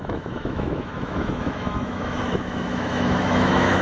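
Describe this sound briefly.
Diesel semi tractors pulling past one after another, engines revving under load; one blows black smoke from its stack.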